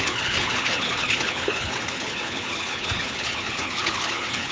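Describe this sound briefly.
John Deere battery-powered ride-on toy tractor whirring as its electric motor drives it along, towing a small trailer.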